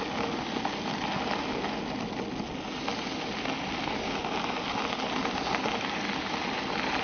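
The steady rush of an e-bike ride, with tyres rolling and the riding wind, and a few faint ticks scattered through it.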